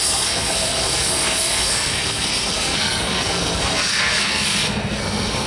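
Freight train passing close by: the mid-train Norfolk Southern AC44C6M diesel locomotive going past, then loaded double-stack cars, with a steady rumble of wheels on rail. About three and a half seconds in there is a brief brighter hissing rush.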